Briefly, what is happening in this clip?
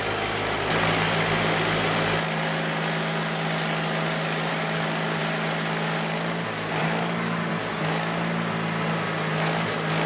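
Mighty Mite band sawmill running under load as its blade cuts the first slab off a yellow cedar log.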